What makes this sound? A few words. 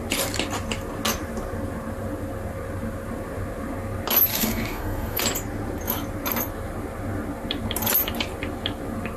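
metal clicks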